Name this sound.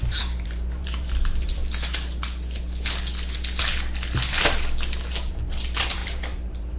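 foil wrapper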